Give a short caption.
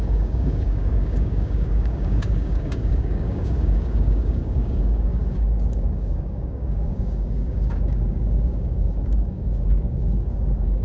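Cabin noise inside a 2018 Toyota 4Runner driving fast on a dirt road: a loud, steady low rumble of tyres on the gravel surface and the running engine, with scattered clicks and knocks.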